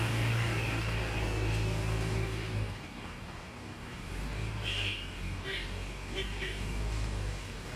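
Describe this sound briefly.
A diesel lorry's engine running as it passes close by.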